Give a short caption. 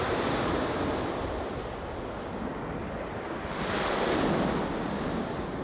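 Small ocean waves breaking and washing up a sandy beach.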